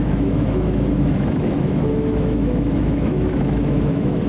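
Cabin noise inside a Boeing 777-300 taxiing on the ground: a steady low rumble from the airframe and engines at taxi power, with a few faint held tones and no change in loudness.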